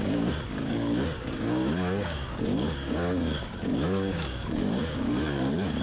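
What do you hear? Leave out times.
KTM enduro motorcycle engine revving up and down in repeated quick blips of the throttle while riding over rough, log-strewn ground.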